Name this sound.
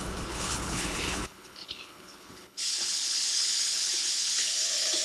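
water tap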